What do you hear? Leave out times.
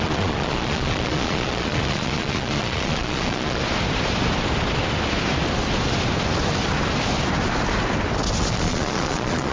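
Wind rushing over the microphone of a camera riding on a moving motorcycle.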